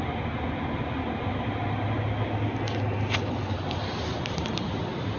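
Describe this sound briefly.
Steady road and engine noise inside a Kia car's cabin cruising at about 112 km/h on a motorway.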